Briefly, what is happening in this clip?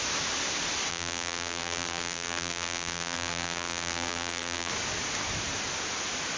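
Rushing water of a waterfall and its stream: a steady, even noise.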